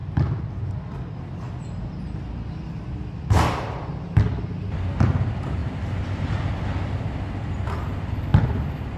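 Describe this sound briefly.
A basketball bouncing on a hard outdoor court and striking the backboard and rim during shooting practice.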